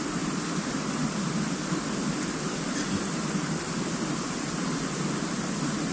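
Crickets chirring steadily: one continuous high-pitched drone over a faint, even background hiss.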